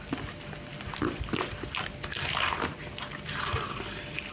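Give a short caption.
A bare hand squelching through thick, wet cake batter in a glazed clay bowl, working the flour in: quiet, irregular wet squishes and little slaps with no steady rhythm.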